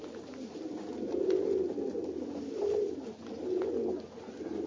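Many domestic highflyer pigeons cooing at once, their low warbling coos overlapping in a continuous chorus.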